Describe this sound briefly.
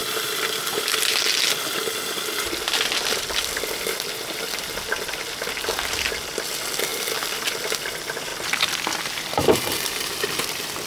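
Leafy greens sizzling as they stir-fry in a steel wok, a steady hiss with scattered sharp clicks and knocks from stirring against the pan.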